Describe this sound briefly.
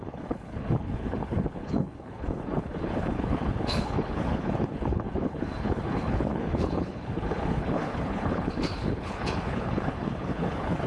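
Outdoor construction-site and road-traffic noise.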